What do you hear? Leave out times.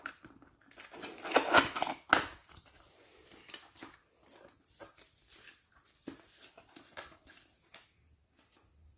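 Cardboard packaging being handled and opened and bubble wrap crinkling and rustling as a flashlight is unwrapped, with scattered clicks and scrapes.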